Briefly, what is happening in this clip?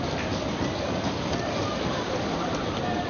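Sobema Superbob fairground ride running at speed: the cars' wheels give a loud, steady rumble on the circular track, with riders' voices faintly over it.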